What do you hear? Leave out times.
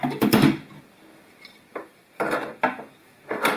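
Fluorescent tubes being twisted out of their end sockets and lifted from a metal light fixture: clicks, knocks and light clatter of glass tubes against the fixture and the wooden table, in several short spells with quiet gaps between.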